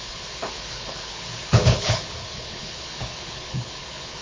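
A few knocks and clatters of kitchenware, the loudest a quick run of three or four knocks about two seconds in, over a steady hiss.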